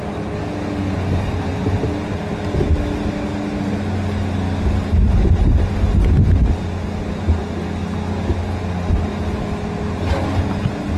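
Diesel engine of a high-reach demolition excavator running steadily, with a burst of loud crunching and crashing from concrete and brick breaking and falling for about a second and a half near the middle, and a few single knocks before and after.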